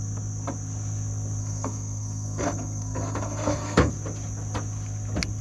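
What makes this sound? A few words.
hum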